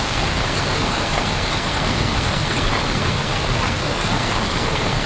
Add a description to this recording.
Fountain, Binaural recordings, Sony PCM D100+ Soundman OKM II